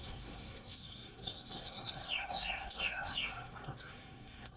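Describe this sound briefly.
Female white-eye (pleci) calling: clusters of short, high, downslurred chirps with uneven gaps between them.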